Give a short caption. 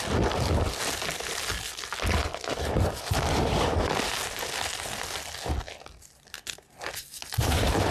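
Hands squeezing and crushing clumps of dyed gym chalk into powder.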